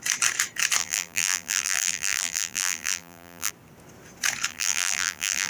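YJ Zhilong Mini 3x3 magnetic speedcube being turned by hand in quick runs: rapid plastic clicks and clacks as the layers turn and snap into place, with a pause of about a second just past the middle. The cube is turning fresh out of the box, still slightly dry and not yet lubed.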